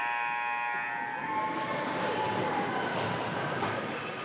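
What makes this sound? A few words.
arena horn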